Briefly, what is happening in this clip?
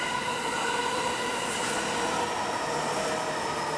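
Shonan-Shinjuku Line electric commuter train running past on the Yokosuka Line tracks. Its motor whine is a set of tones that fall slowly in pitch, over the rumble of wheels on rail.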